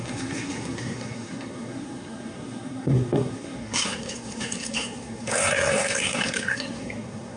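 Gin poured into a glass measuring cup and then trickled from the cup into a copper cocktail shaker tin, the liquid splashing in two spells in the second half. Two sharp knocks a little over two and a half seconds in are the loudest sounds.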